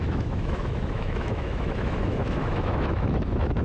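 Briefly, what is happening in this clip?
Wind buffeting the microphone of a mountain bike descending a rocky dirt trail at speed, over the steady rumble of tyres on loose dirt and stones, with scattered small rattles and knocks from the bike.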